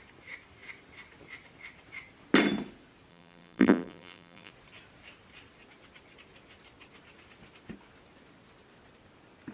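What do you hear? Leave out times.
Hand-stripping a West Highland White Terrier's leg coat.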